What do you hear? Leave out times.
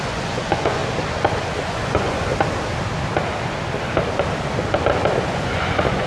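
Aerial fireworks shells bursting.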